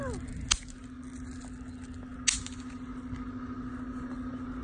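Pop-It snap pops (bang snaps) thrown onto asphalt, cracking sharply twice about two seconds apart, with a third crack at the very end. A steady low hum runs underneath.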